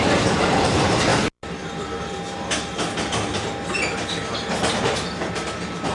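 Tram riding noise heard from on board: a loud, even rumble of wheels on rail, broken off suddenly by an edit about a second in, then quieter running with scattered sharp clicks and a faint steady whine.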